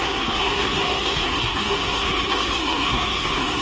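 Large truck engine idling, a steady, unbroken hum.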